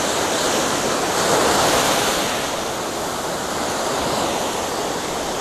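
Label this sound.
ocean surf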